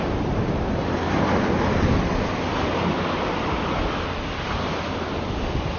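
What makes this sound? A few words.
ocean waves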